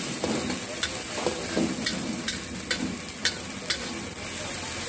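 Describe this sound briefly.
Onions, capsicum, curry leaves and ginger-garlic paste sizzling in hot oil in a wok, stirred with a long metal ladle that scrapes and clicks against the wok again and again.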